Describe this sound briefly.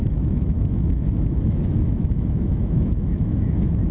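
Cabin noise of a Boeing 737-800 at takeoff: its CFM56-7B jet engines at takeoff thrust, heard from inside the cabin as a steady, loud, deep noise while the airliner lifts off and climbs.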